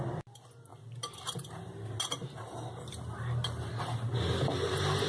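Pizza dough being kneaded by hand in a glass bowl: a soft pressing, rustling sound with scattered sharp clinks as the hand and bowl knock against the glass, over a low steady hum.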